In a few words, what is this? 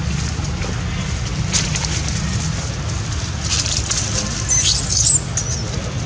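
monkey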